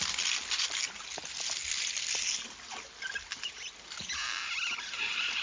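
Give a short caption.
An African elephant feeding in the rain: leaves and branches rustling and crackling over a steady patter of rain.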